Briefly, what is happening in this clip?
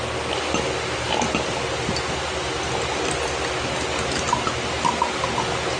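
Drink poured from a screw-top bottle into a large round glass: faint trickling and dripping into the glass, with a few small clicks early on and a run of little splashy blips as the stream lands.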